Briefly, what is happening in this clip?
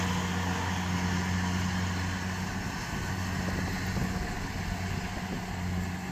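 Kubota DC70 rice combine harvester running at working speed while cutting and threshing lodged rice: a steady diesel engine hum under the rattle of the cutter and threshing drum.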